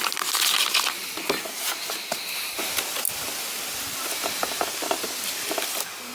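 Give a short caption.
Plastic instant-ramen packet crinkling and tearing open in two long bouts of rustling.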